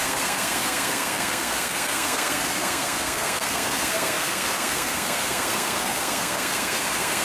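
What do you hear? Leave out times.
Steady, even hiss of outdoor background noise, with faint brief high sounds here and there.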